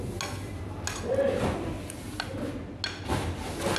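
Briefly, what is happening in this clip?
A metal spoon clinking and scraping against a plate while eating, with a handful of separate sharp clinks.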